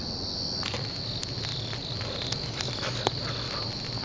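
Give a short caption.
Crickets chirping in a continuous high trill, with scattered light clicks of metal tongs and a grill.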